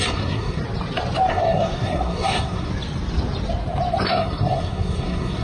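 A bird's low, repeated call sounds several times in the background, under short sharp knocks from the bricklaying work with bricks and a mortar bucket; the loudest knock comes a little over three and a half seconds in.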